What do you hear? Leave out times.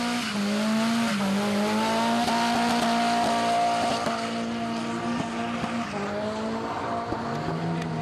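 Car doing a burnout: its engine held at steady high revs with small dips, over the squeal and hiss of spinning tyres.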